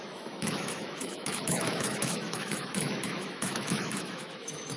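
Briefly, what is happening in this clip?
Basketballs bouncing on a hardwood gym floor during dribbling: a steady scatter of irregular thuds, with a few brief high squeaks, likely from sneakers.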